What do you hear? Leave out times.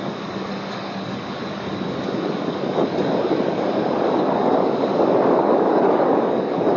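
HU300 light-rail tram pulling away, its wheels and traction motors making a steady rumble.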